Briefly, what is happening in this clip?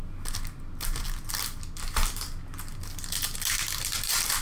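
Hockey card pack wrapper crinkling and tearing as a pack is opened, with cards being handled.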